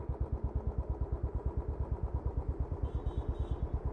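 Royal Enfield motorcycle engine idling through an aftermarket silencer, a steady run of rapid, even exhaust pulses. A short high chirp sounds about three seconds in.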